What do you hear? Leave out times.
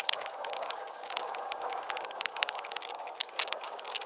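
Spade digging into stony ground: an irregular run of sharp knocks and scrapes as the blade strikes and prises at rocks and stones in the soil.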